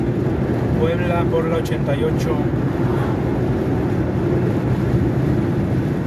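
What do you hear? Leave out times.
Steady road and engine noise of a car cruising on a highway, a continuous low rumble.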